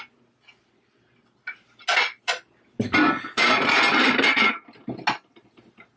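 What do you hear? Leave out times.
Ceramic dinner plates clinking and knocking as they are handed down and stacked into a cardboard box.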